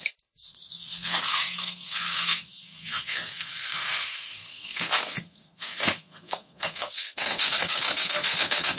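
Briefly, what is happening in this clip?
Hands rubbing and scraping XPS foam model-plane parts, a dry scratchy rubbing in several bouts.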